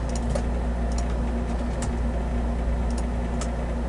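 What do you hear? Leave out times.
Typing on a computer keyboard: a dozen or so separate keystrokes at an uneven pace, entering a column of single digits, over a steady low hum.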